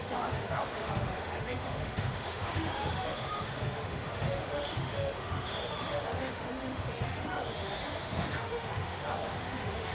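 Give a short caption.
Busy volleyball-hall ambience: a steady babble of many voices from players and spectators across several courts, with volleyballs being hit and bouncing, and a few short high squeaks of sneakers on the court.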